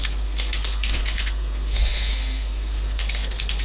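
Typing on a computer keyboard: two quick runs of keystrokes with a pause between them, and a short soft hiss about halfway through.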